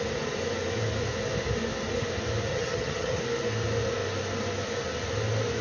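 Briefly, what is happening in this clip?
Handheld electric hair dryer running steadily, a constant rush of air with a steady whine, blowing through a Japanese Spitz's thick white coat, with uneven low buffeting of the air coming and going.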